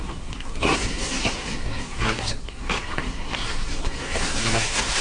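A person chewing a mouthful of burger topped with finely crushed potato chips, with small irregular crunches and mouth sounds. A paper napkin rustles about four seconds in.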